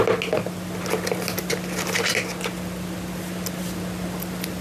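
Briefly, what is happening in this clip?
Unboxing handling noise: scattered soft clicks, taps and paper rustles as the phone, its cardboard box and the paper documents sleeve are handled.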